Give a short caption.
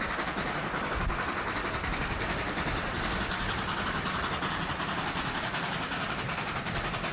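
Steam locomotives under way. First a chime whistle sounds briefly as a chord of several tones.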